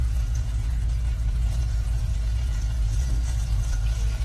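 Chicken thighs sizzling as they are laid skin side down in hot butter and bacon grease in a stainless sauté pan. The sizzle swells briefly as pieces go in, over a steady low hum.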